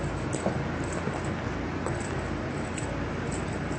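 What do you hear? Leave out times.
A kitten tussling with a feather wand toy makes a high, fast rattling that comes and goes in bursts, with a few light knocks and scuffs.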